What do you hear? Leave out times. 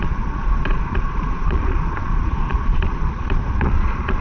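Motorcycle running, a steady low rumble with a constant whine and scattered sharp clicks and ticks.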